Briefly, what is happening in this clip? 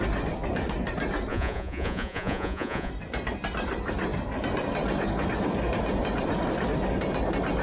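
Freight cars of an Ontario Northland train rolling past: steel wheels clicking over rail joints, with a continuous rumble and rattle from tank cars and gondolas.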